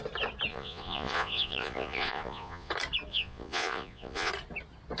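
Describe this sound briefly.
Flock of 55-day-old Silver Laced Wyandotte chicks calling and clucking.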